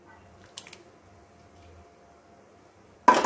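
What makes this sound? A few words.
food pouring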